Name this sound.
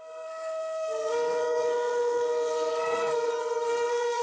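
conch shell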